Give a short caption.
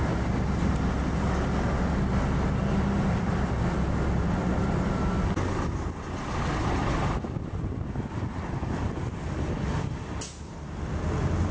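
City buses running past with general street traffic, a steady low engine rumble over road noise.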